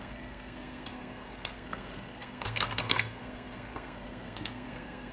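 Computer mouse clicks and a quick run of about six keyboard keystrokes a little over two and a half seconds in, over a faint steady hum.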